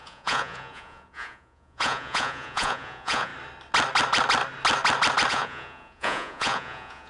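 G&G GC16 Predator airsoft electric rifle (AEG) firing in short rapid bursts and single shots, each shot a sharp click-like crack.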